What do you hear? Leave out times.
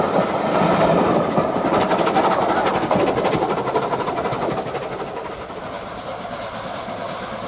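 Steam train running on the line.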